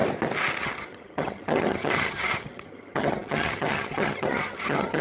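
Aerial fireworks bursting in a rapid series of bangs and crackling pops. They ease off briefly about halfway, then a fresh volley of bangs starts.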